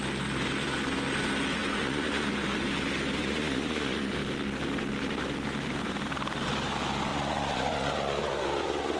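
Airbus AS350B3 (H125) helicopter's single turbine engine and rotor running steadily as it lifts off partway through. Near the end a set of falling tones sweeps down as it climbs away.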